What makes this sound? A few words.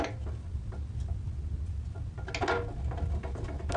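hand tools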